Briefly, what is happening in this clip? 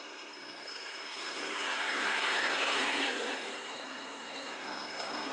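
A train running over a level crossing.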